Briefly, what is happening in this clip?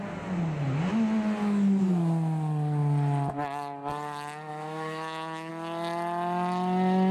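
Renault Clio race car engine running hard at high revs, its pitch climbing through each gear and dropping back at the shifts.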